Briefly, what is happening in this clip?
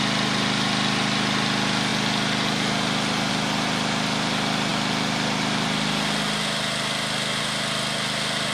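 Fire engine's diesel engine running steadily at idle, with a hose line connected to its pump.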